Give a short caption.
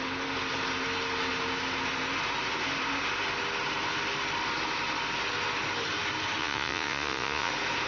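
JCB 3DX backhoe loader's diesel engine running steadily while the machine works.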